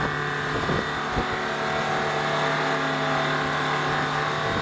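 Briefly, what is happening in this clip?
Detroit Diesel four-cylinder diesel engine of a Bantam C451 excavator running steadily, its tone shifting now and then as the hydraulics work the boom and magnet.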